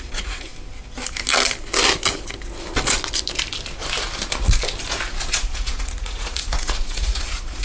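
Tape being peeled off the plastic sleeve around a rolled diamond-painting canvas, with the sleeve crinkling as the roll is turned in the hands. Irregular rustling, with a sharp click about three seconds in and a dull knock a little later.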